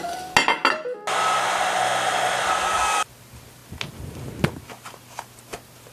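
Ceramic baking dishes clinking together a few times about half a second in, then a hair dryer blowing steadily for about two seconds and cutting off suddenly. After that, only faint small clicks and rustles of handling.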